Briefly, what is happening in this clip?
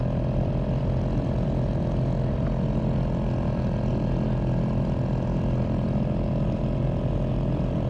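A bumper boat's motor running steadily and close up, a constant low hum.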